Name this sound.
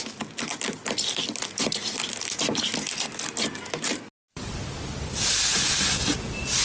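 slime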